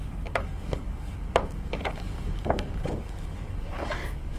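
Steady low room hum with a few faint, sharp clicks and taps, and a light rustle near the end, from a picture card being handled and taken off a whiteboard.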